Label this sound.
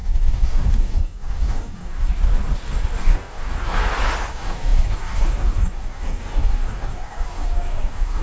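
wind noise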